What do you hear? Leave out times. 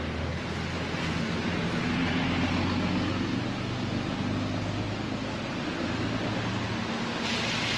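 Steady rain hiss in city streets over a low rumble of traffic and engines.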